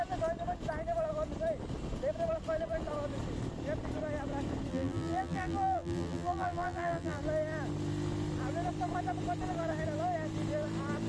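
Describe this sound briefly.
Motorcycle engine running at a steady cruising speed with wind rushing over the microphone.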